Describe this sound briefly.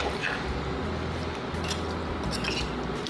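A spoon clinking a few times against a cooking pot of curry, over a steady hiss from the pot.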